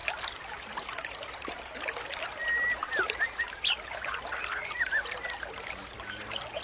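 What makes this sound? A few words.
shama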